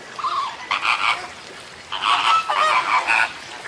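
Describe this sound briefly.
A flock of flamingos honking, many short calls overlapping.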